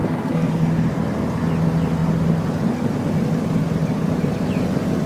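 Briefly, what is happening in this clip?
Airboat engine and propeller running steadily, a continuous droning hum as the airboats move past at low speed.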